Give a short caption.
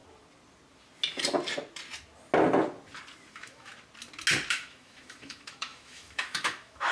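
A lighter struck over and over, about half a dozen sharp clicks and short rasping strikes, to set alight 80-proof rum poured over jam in an open glass jar.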